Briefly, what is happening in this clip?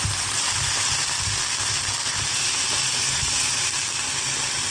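Vegetables and tofu sizzling steadily in hot oil in a saucepan, later with mushrooms added.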